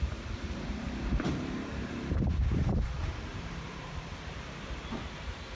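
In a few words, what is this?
wind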